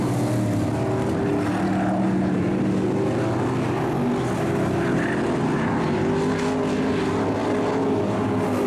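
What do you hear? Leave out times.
Dirt modified race car's V8 engine running hot laps, loud and continuous, its pitch rising down the straights and dropping as the car lifts for the turns, over and over.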